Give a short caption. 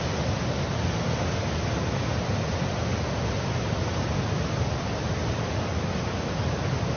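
Mountain river rapids: fast white water rushing and crashing over boulders, a loud, steady, unbroken roar.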